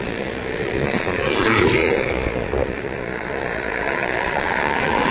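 Road traffic passing close by: cars and scooters going by in a steady rush of tyre and engine noise, swelling about one and a half seconds in and again near the end as vehicles pass.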